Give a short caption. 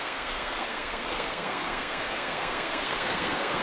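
Ocean surf.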